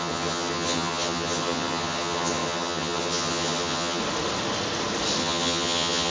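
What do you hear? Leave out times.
Hot olive oil and drippings sizzling quietly in a ceramic-coated cast-iron Dutch oven as halved potatoes are set into it, with a few soft knocks of the potatoes going in.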